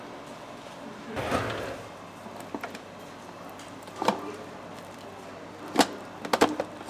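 Counter work with a metal spatula and clear plastic tubs of cream cheese: a sliding swish about a second in, then a few sharp clacks of the spatula against the tubs, with a quick cluster near the end.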